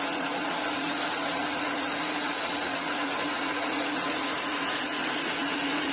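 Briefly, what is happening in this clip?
Wooden coffee stirrer chamfering machine running steadily: a constant motor hum over a dense hiss as its cutters round off the ends of the sticks.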